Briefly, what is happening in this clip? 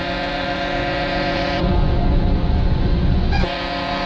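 Ship's horn of the former Regent Rainbow (SS The Emerald) sounding two long blasts.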